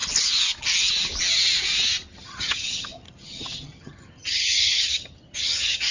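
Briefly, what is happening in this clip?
A flock of house crows calling over one another while squabbling over food.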